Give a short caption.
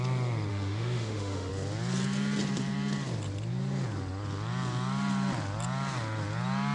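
Petrol brush cutter (grass trimmer) engine running, its pitch rising and falling over and over as it revs while cutting grass.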